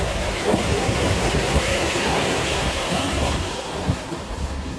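River rapids rushing around a wooden boat, with wind buffeting the microphone. The rush of water is strongest in the middle and eases near the end.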